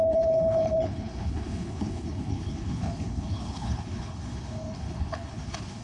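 Articulated low-floor tram rolling through a tight curve, its wheels squealing on the rails with one loud steady tone that stops about a second in. The low rumble of the tram rolling on the track carries on, fading.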